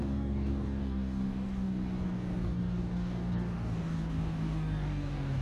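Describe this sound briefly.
Oil-injected two-stroke outboard motor driving a Mako 181 boat at speed.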